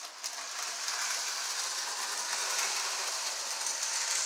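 Lionel O gauge 8632 4-4-2 toy steam locomotive and tender running steadily around three-rail track: the motor and gears whir while the wheels rattle over the rails.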